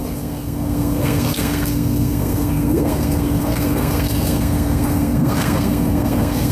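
Pool water lapping and trickling as a scuba diver swims just under the surface, with the diver's exhaled bubbles breaking the surface twice, about four seconds apart, over a steady low hum.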